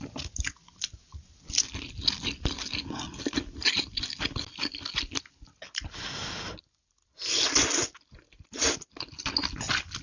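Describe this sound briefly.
Eating sounds: crisp crunching bites and wet chewing of fried shrimp tempura, sushi and udon noodles, in dense runs of crackles and clicks.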